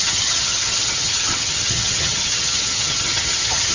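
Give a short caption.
Asparagus, mushrooms and onion frying in butter in a skillet, a steady sizzle.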